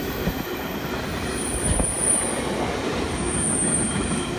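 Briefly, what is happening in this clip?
Freight train wagons rolling past close by: a steady rumble of steel wheels on the rails, with a faint high wheel squeal wavering on top.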